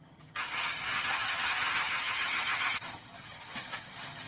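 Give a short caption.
A few knocks and clicks.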